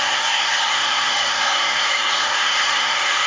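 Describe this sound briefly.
A steady electrical hum made of many even tones, unchanging throughout.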